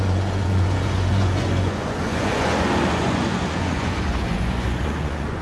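A car engine running with a steady low hum, then a swell of engine and tyre noise about halfway through as the car pulls away.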